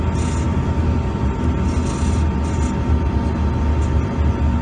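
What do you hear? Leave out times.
Steady cabin noise inside a Bombardier CRJ-200 regional jet descending toward landing: a loud, even low rumble of airflow and the two rear-mounted GE CF34 turbofans.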